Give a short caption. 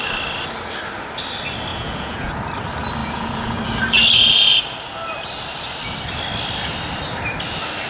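Several wild birds chirping and calling, a few short calls at a time over steady outdoor background noise.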